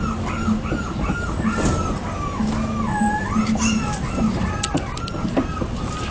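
Seven-week-old yorkiepoo puppies whimpering: a run of short, high whines, about three a second. A few sharp clicks come in the second half.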